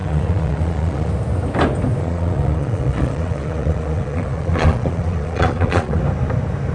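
Kobelco excavator's diesel engine running steadily, with four sharp knocks from the machine at work, about one and a half, four and a half and five and a half seconds in.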